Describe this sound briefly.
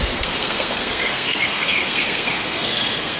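Outdoor ambience.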